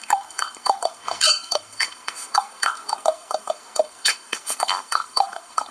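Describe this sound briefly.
A man beatboxing with his mouth.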